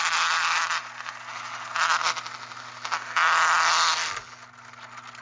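A homemade LEGO table saw driven by a half-horsepower electric motor, running with a steady hum while its spinning LEGO blade cuts a sheet of paper. The paper gives three spells of rough scraping and tearing noise as it is fed in, the last ending about four seconds in.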